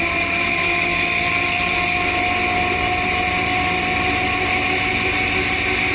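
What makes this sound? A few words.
aircraft engine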